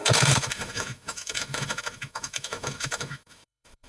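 Computer keyboard typed on in a fast, rapid run of keystrokes, faint. The run is loudest about half a second in and stops at about three and a half seconds, leaving a few stray clicks.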